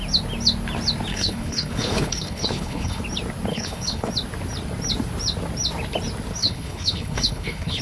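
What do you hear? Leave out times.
A brood of newly hatched ducklings peeping.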